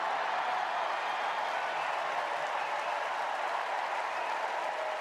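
Large convention crowd applauding, starting abruptly and holding steady.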